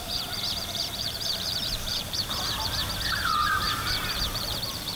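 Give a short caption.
Birds calling in a dawn chorus: rapid high chirping throughout.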